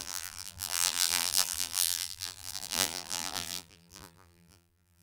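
Foil wrapper of a Yu-Gi-Oh! World Superstars booster pack being torn open and crinkled by hand, a dense crackling that stops abruptly about three and a half seconds in.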